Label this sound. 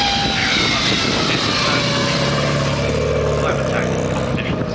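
car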